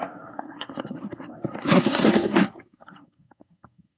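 A paper Happy Meal bag crinkling and rustling as it is handled, with one loud burst of crinkling about two seconds in, after which the sound cuts off.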